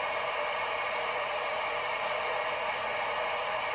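Steady, loud hiss of FM static from the speaker of an SDR receiver tuned to a UK FM CB channel (27.861 MHz, narrowband FM) while no station is transmitting, with the squelch open.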